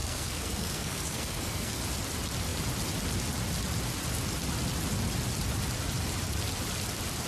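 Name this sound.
thunderstorm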